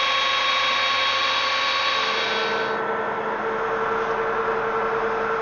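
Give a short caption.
Metal lathe running with a brass workpiece spinning in the chuck.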